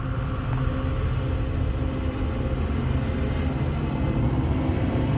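Low, steady droning rumble with a faint held hum above it, slowly swelling.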